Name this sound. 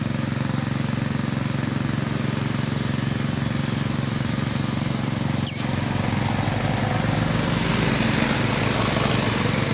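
engine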